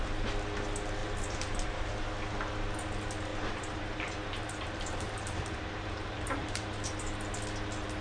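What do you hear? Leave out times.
Hot cooking oil crackling and spitting in a pan on the stove, with scattered light pops over a steady low hum.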